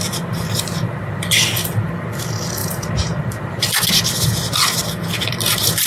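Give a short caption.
Scissors snipping through thin paper, cutting petal shapes: a run of short, irregular snips with gaps between them.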